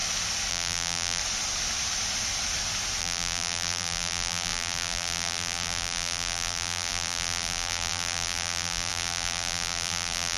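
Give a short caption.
Pond spray fountain running, its water falling back onto the pond in a steady, even splashing hiss, with a steady low rumble underneath.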